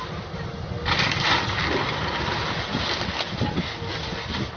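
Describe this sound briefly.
Brick masonry and roof tiles cracking, crunching and crashing down as a Caterpillar tracked excavator tears into an old barn, over the steady running of the excavator's diesel engine. The crashes come again and again.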